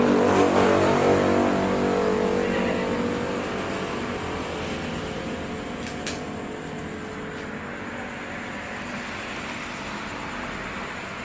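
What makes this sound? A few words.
vehicle engine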